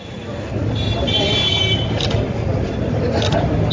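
Street background noise: a steady low traffic rumble that grows louder about a second in, with faint voices and a brief high tone between about one and two seconds.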